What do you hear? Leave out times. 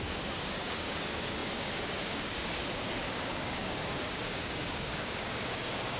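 Steady, loud rush of a waterfall close by, with falling water and spray making an even, unbroken hiss.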